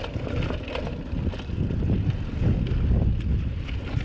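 Hardtail cross-country mountain bike riding fast down a dirt trail: a continuous low rumble with many sharp rattles and knocks as the bike goes over roots and bumps.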